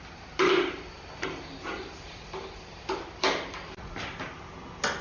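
Handling noise: an irregular series of about eight sharp knocks and clicks, the loudest about half a second in, from a power plug being pushed into a socket and hands on the wooden speaker cabinet.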